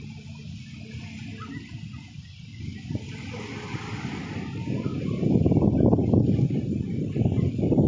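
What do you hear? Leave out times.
Small waves washing onto a sandy beach among boulders, with wind on the microphone rising and falling in uneven surges.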